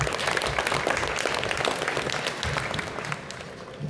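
Audience applauding: dense clapping that starts right after the name is called and fades away over the last second.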